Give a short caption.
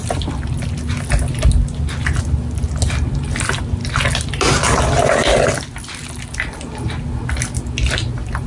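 A large spoon stirring sticky chunks of faikakai dumpling through thick lolo (coconut caramel sauce) in a stainless steel bowl: soft wet squelching, with scattered sharp clicks of the spoon against the bowl.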